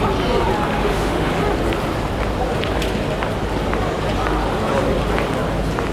North City, Dublín, Irlanda - Earl Street North Multilingual
People walking through this passage heading Saint Patrick's parade route